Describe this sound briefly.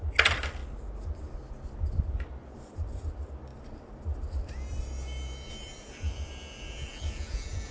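Handling noise from an electric pet nail grinder and its packaging.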